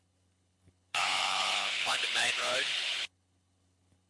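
Aircraft headset intercom audio: the voice-operated intercom opens for about two seconds, letting in a hiss of cabin and engine noise with a voice, then cuts off abruptly. Only a faint steady engine hum is heard while it is shut.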